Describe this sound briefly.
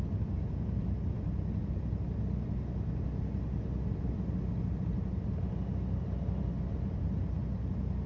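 Steady engine and road rumble inside a truck cab while driving down the highway.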